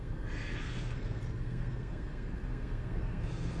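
Steady low hum of a Jeep's engine idling, heard from inside the cabin, with a brief soft hiss about half a second in.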